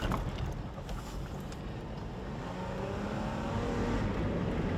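Toyota pickup truck's engine accelerating on a dirt road, heard from inside the cab, its pitch rising through the middle of the stretch over a steady low road rumble.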